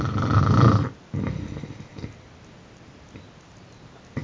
Sound effects > Human sounds and actions
Heavy snoring
An adult (62) snoring heavily with plenty of mucus and a short apnea moment between 0´52" and 1´03". Snores are heavy most of the time but breathing begins to improve from 2´32" until the end.